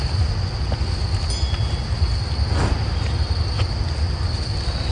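Insects trilling steadily at one high pitch, over a constant low rumble, with a few faint clicks.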